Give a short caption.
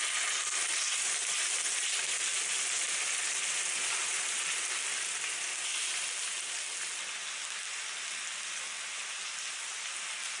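Ground chicken sizzling in hot oil in a frying pan as it is stirred with a wooden spatula.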